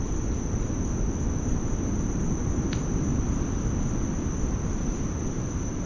Coastal Forest, Atiu Cookinseln - Coastal Rain Forest at night, no rain.
Soundscape of the coastal rainforest at night. The forest is unique on Atiu with a lush vegetation and a closed canopy. The squealing calls in the recording are from a chattering Kingfisher, a bird species endemic to the Cook Islands. Otherwise there is a host of insects, twigs and leaves cracking and/or falling and of course in the background the ever present roar of waves on the outer reef. Recorded with a Sound Devices 702 field recorder and a modified Crown - SASS setup incorporating two Sennheiser mkh 20 microphones.
Kūki Āirani